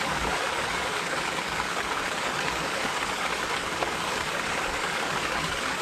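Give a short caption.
Steady rush of a small waterfall pouring onto rock.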